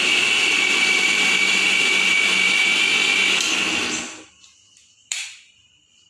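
Orient Electric mixer grinder running steadily with a high whine as it grinds fried tomato, onion, garlic and chilli into a paste. About four seconds in it is switched off and the motor winds down, and a sharp click follows a second later.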